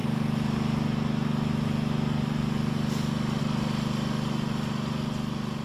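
An engine idling steadily with a low hum and a fast even pulse, fading out near the end.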